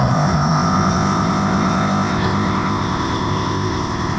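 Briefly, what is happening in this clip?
Dodge Dakota R/T's 360 Magnum V8 revving up sharply and held at high revs in a burnout.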